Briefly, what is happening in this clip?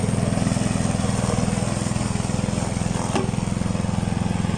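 Small petrol engine of a remote-controlled wheeled brush mower running steadily as the machine drives and mows through long grass.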